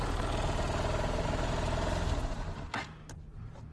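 Single-cylinder engine of a Honda XR125-replica supermoto idling steadily, then dying away about two and a half seconds in, with a sharp click as it goes quiet.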